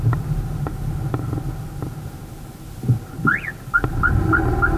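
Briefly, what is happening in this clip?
Low running and road noise of a car driving slowly.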